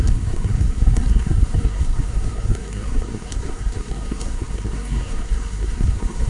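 A steady electrical mains hum and a low rumble, with a few faint clicks from computer keyboard keys as a short command is typed.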